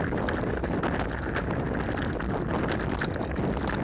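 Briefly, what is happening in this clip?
Wind buffeting the microphone of a bike-mounted action camera, mixed with the rattle and crunch of mountain bikes rolling down a rough dirt-and-gravel trail.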